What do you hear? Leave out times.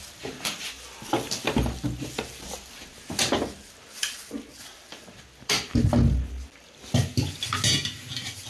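Irregular knocks, clunks and clinks of metal objects, among them a rifle, being pulled out from a bed base and handled on a hard floor.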